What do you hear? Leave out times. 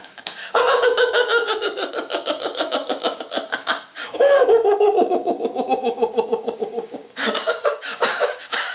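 A man laughing hard in quick, rapid pulses, in three long bouts.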